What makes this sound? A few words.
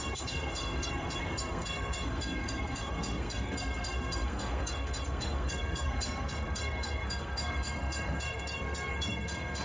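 crossing bell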